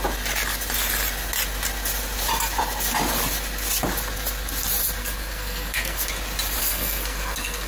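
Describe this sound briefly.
Cutlery clinking against a plate: about ten light, scattered clinks and scrapes at uneven intervals.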